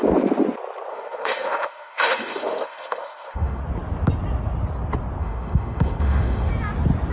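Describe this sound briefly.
Basketball bouncing on a hard outdoor court and striking the rim during dunk practice.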